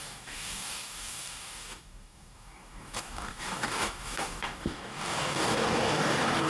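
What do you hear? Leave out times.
Toy packaging being handled and opened by hand: scattered rubbing, light knocks and clicks.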